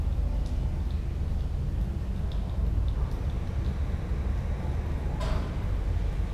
inner yard window, Piazza Cornelia Romana, Trieste, Italy - machine, church bells, spoken words